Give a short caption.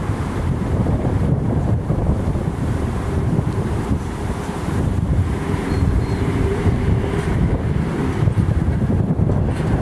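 Diesel city buses running and pulling away from a stop, a steady mechanical drone.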